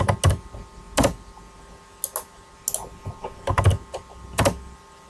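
Computer keyboard typing and mouse-button clicks as a value is entered in a dialog box: about a dozen short, sharp clicks at uneven intervals, the loudest about 1.1 s in.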